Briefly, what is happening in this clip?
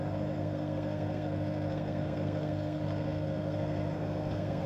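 Kubota SSV65 skid steer's diesel engine running at a steady idle.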